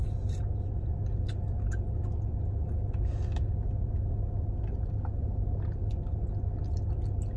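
A person chewing food, with scattered small wet clicks and squishes of eating, over a steady low hum.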